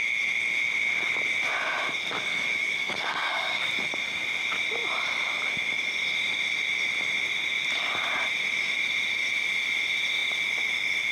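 Steady chorus of night insects such as crickets, trilling in two constant high pitches. Over it come a few soft, brief hissing noises and a single sharp click about three and a half seconds in.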